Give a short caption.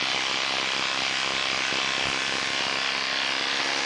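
Bosch Freak impact driver hammering a 4-inch lag screw into a wooden stump through a socket on its half-inch anvil.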